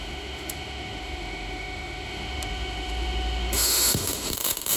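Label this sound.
welder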